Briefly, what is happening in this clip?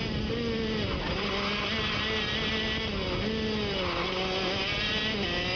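125 cc two-stroke KZ shifter kart engine heard onboard at racing speed.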